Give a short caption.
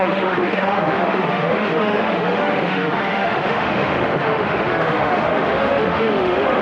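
CB radio receiving skip on channel 28: many distant stations' voices overlap into a garbled jumble under static.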